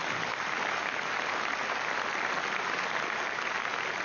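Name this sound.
applause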